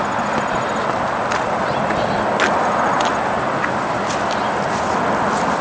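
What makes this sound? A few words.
geese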